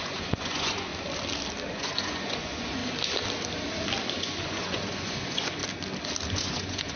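Clear plastic packaging crinkling as it is handled, a steady stream of small crackles and clicks.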